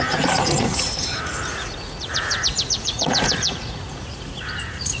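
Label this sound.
cattle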